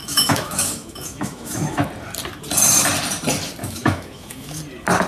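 Crafting with white adhesive tape and paper on a wooden table: light rustling, crackling and taps as strips are peeled and pressed down, with a brief hiss about two and a half seconds in. One sharp knock near the end is the loudest sound.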